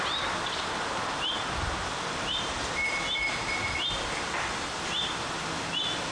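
A small bird chirping, short high chirps repeated roughly once a second, over faint outdoor background hiss.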